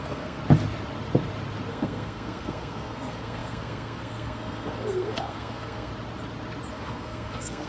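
Three sharp knocks in quick succession, the first the loudest, then a short, soft goat call that dips and rises in pitch about five seconds in.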